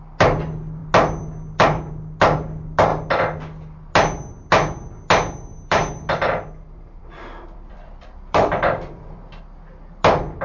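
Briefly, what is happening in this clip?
Hand hammer blows on a hot billet of forge-welded rasp, wagon-tire steel and wrought iron on the anvil, many with a short metallic ring.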